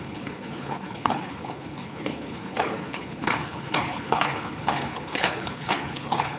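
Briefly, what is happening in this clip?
Slate pencil pieces being bitten and chewed, sharp dry crunches.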